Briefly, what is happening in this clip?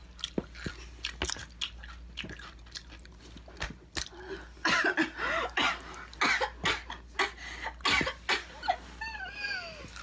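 Close-miked chewing of a pickle with the mouth working wet: many sharp crunching and smacking clicks.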